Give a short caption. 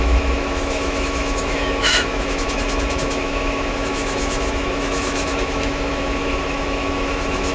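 Fingertips rubbing soft pastel into paper to blend the swatches: a faint, scratchy rubbing in repeated strokes over a faint steady hum.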